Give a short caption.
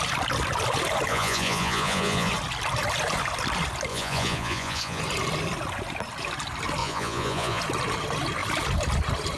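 Water trickling steadily in the pool's edge overflow gutter beneath the plastic grating, with a few brief clicks.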